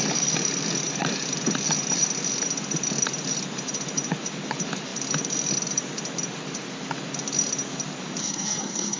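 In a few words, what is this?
fishing reel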